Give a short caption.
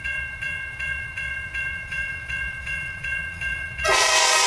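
Locomotive horn sounding the grade-crossing signal, long, long, short, long.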